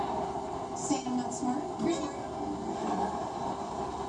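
Steady rumbling hum of a running vehicle, with faint voices murmuring briefly about a second in and again just past two seconds.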